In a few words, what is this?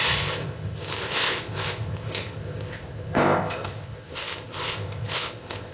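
ladle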